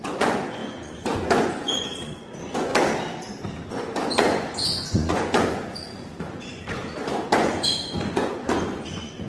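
Squash rally: the ball cracking off rackets and walls in quick succession, about one or two hits a second, with short high squeaks of court shoes on the hardwood floor between them.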